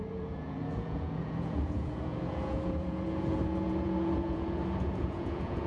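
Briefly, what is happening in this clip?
A32 tram heard from inside the car, pulling away and gathering speed.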